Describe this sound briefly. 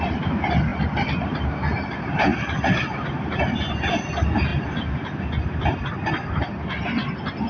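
Passenger coaches of an express train rolling past on the track, their wheels clattering with sharp knocks over rail joints and points.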